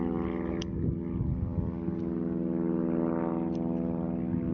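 Steady drone of an engine running at a constant pitch, with a sharp click about half a second in.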